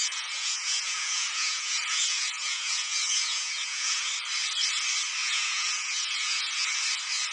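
A large flock of rose-ringed parakeets calling together: a dense, steady, high-pitched din of many overlapping shrill calls.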